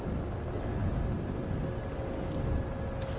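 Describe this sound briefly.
A steady low rumble with a faint, steady mid-pitched hum over it.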